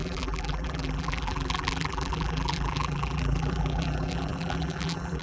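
Heavy tractor diesel engines running loudly together, pulling against each other in a tractor tug-of-war. The engine sound swells slightly, then drops off abruptly shortly before the end.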